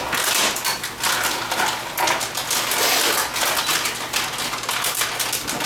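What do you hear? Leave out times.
Gift wrapping paper crinkling and tearing in irregular rustles and rips as a small child picks it off a present.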